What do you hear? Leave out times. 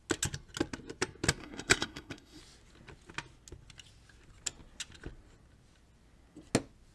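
Plastic and metal parts of a Square D size 00 motor starter clicking and knocking together as it is put back together by hand, with a screwdriver scraping as it turns the screws. The clicks come in scattered clusters.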